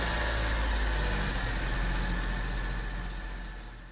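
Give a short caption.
Small pickup truck's engine starting: a short burst of cranking as it catches.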